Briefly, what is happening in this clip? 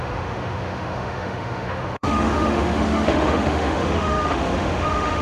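Steady rumble of idling heavy engines and freeway traffic noise.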